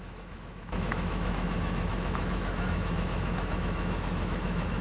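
Heavy diesel engine running steadily as the vehicle moves along the road, a low even hum that jumps suddenly louder about a second in.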